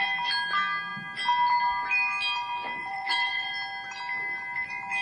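Chimes ringing faintly: many overlapping bell-like notes, a new one starting every fraction of a second, each left to ring on.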